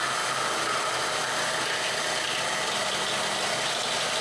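Drill press running with a steady whine while its bit is fed down by the handle to drill out the bolt hole in a frame saddle block.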